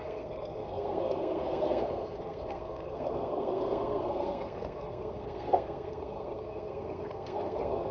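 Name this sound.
RC truck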